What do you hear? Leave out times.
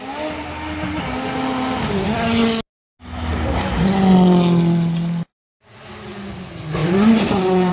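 Rally cars flat out on a gravel stage, their engines climbing in pitch and dropping at each gear change as they pass. The sound is spliced from separate passes.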